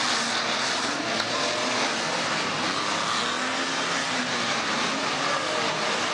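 Engines of a pack of unlimited banger racing cars running and revving together on track, a dense, steady engine noise with pitches rising and falling.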